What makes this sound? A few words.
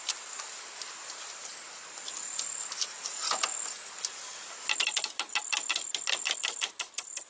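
insects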